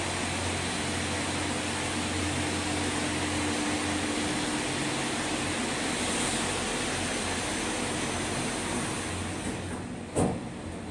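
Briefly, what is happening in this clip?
Funitel gondola cabin carried through the ropeway station, heard from inside the cabin: a steady mechanical hum and whir of the station's conveyor machinery.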